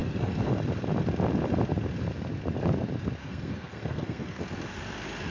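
Volvo wheel loader's diesel engine running under load as the raised high-dump bucket tips its load into a truck trailer, with wind buffeting the microphone.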